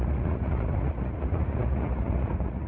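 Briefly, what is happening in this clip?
A speedboat running at high speed: a loud, steady rush of wind buffeting the phone's microphone over the boat's rumble and water noise.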